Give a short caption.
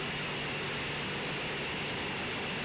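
Tu-95's Kuznetsov NK-12MP turboprop running with its contra-rotating propellers turning: a loud, steady drone with a high, steady whine above it.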